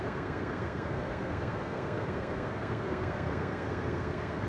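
H5-series Hokkaido Shinkansen train alongside the platform, giving a steady low mechanical noise with a hiss above it.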